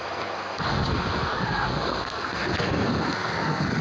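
Shallow river water rippling and splashing close to the microphone, getting louder about a second in, with low buffeting on the microphone.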